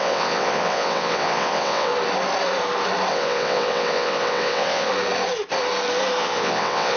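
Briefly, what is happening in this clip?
Hand-held immersion blender running continuously, its motor whine wavering slightly in pitch as it whips eggs and oil into mayonnaise.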